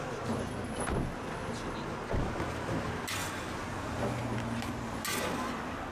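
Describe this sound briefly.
Metal spatula clinking and scraping against a flat steel griddle, about six sharp knocks spread through, over a steady hum of busy market background noise.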